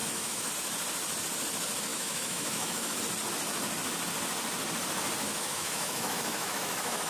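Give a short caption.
Pressure washer jet spraying water onto an RC car's plastic body and roll cage.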